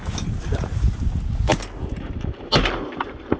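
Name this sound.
shotgun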